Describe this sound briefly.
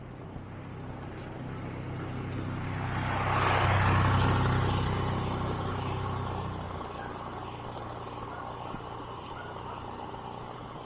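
A motor vehicle driving past.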